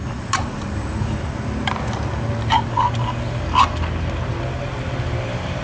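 Sharp clicks and taps from a tin of wet cat food being handled and scraped out onto a plastic plate, the loudest about three and a half seconds in, with a few short cat mews just before it, over a steady low street rumble.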